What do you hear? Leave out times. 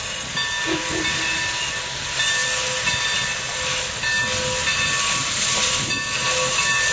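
Steam train rolling with a steady hiss.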